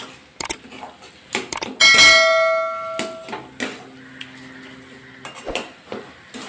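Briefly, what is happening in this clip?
Metal spatula scraping and stirring thick mashed taro leaves in a metal kadai, with scattered knocks against the pan.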